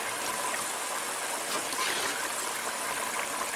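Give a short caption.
Liquid at a rolling boil in a large aluminium pot, a steady bubbling hiss.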